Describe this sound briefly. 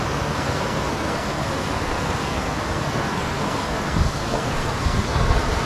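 Fast, rain-swollen creek water rushing in a steady hiss.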